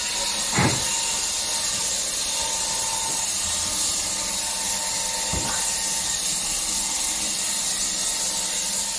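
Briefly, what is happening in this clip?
Construction-site machine noise: a steady hiss over a low hum, broken by four sharp knocks.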